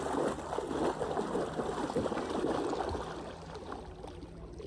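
Legs wading through shallow lake water, a busy run of splashing and sloshing that eases off about three and a half seconds in as the wader gets deeper.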